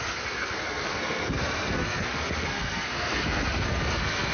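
Heavy thunderstorm rain driven by strong wind, a dense steady rush, with gusts now and then thumping on the microphone.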